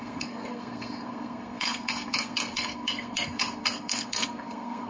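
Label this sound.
utensil on bowl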